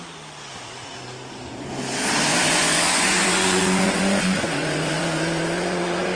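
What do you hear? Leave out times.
Rally car engine working through the gears as the car approaches.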